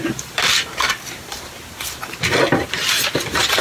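Playing cards being counted through the hands: a few short, sharp papery flicks and rustles, the sharpest about a second in, with softer ones in the second half.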